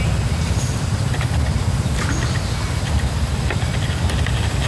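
Outdoor ambience: a steady low rumble with a thin, high, steady tone above it, and a couple of faint soft ticks in the second half.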